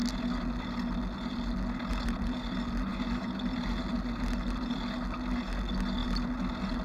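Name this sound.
bicycle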